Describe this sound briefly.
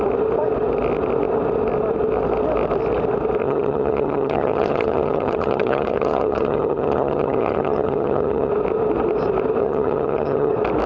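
Steady wind rush and tyre noise from a bicycle riding on asphalt, picked up by a bike-mounted camera's microphone, with a constant drone at one pitch running through it.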